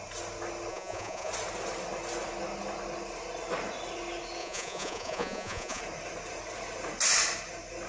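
Electric motor of a rolling steel shutter running steadily with a low hum as the shutter rolls up. There is a single sharp knock about three-quarters of the way through.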